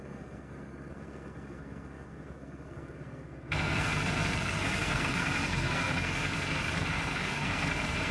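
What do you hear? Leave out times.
Piper J-3 Cub's engine and propeller running steadily in flight, heard inside the small cabin.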